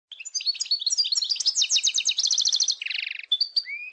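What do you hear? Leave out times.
European goldfinch singing.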